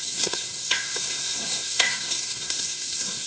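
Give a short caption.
Bacon pieces sizzling steadily as they fry in an enameled cast iron Dutch oven. Now and then a cooking spoon clicks and scrapes against the pot as the bacon is stirred.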